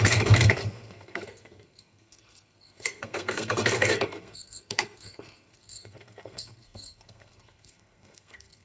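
Sewing machine stitching a seam in a fast, steady run that stops about half a second in. Cloth rustles as the fabric is lifted off the machine, followed by scattered small clicks and taps of handling.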